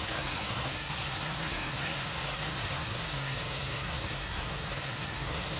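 Diesel cog-railway locomotive idling at a standstill: a steady, even engine hum.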